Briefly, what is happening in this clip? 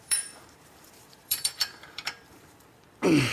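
Metal hand tools clinking against the Brembo caliper and bolts as they are checked for tightness.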